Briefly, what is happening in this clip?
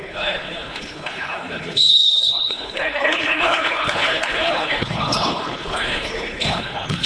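Indoor futsal match in an echoing sports hall: players shouting to each other over the ball being kicked and knocking on the hard floor.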